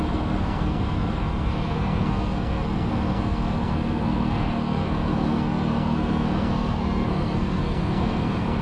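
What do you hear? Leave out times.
Steady road noise from a moving vehicle and the traffic around it, with engine hum that rises and falls slightly in pitch.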